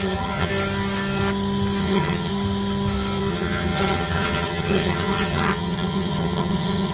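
Electric jointer running with a steady hum while a board is fed across its cutterhead. The hiss of the shaving swells and fades as the board passes over.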